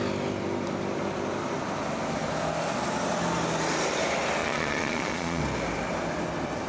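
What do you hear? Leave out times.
Close road traffic: a bus engine pulling away.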